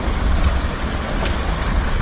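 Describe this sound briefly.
Rushing whitewater heard from a kayak running a creek, with wind rumbling on the action camera's microphone and a few short, sharp splashes.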